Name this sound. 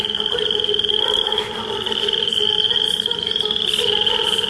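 croaking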